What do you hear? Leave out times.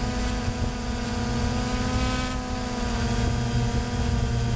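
DJI Phantom quadcopter's electric motors and propellers whining steadily, heard close up from the GoPro mounted on the drone.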